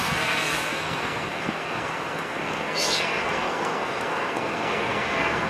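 Steady jet noise from the CFM56-7B engines of a Boeing 737-900ER on final approach, with a brief high chirp about two and a half seconds in.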